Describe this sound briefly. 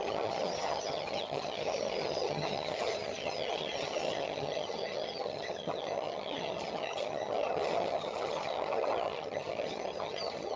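A chorus of many small birds chirping and twittering over one another, over a steady low rushing noise.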